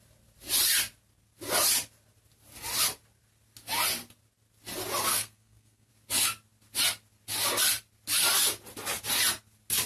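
Palette knife dragging thick acrylic paint across paper in short scraping strokes, about one a second, each a brief rasping swish.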